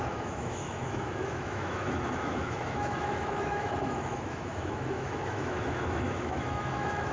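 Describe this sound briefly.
Carousel running: a steady mechanical rumble from the turning platform and its drive, with faint held tones coming and going over it.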